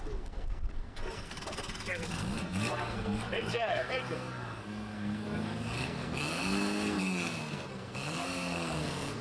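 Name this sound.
car engine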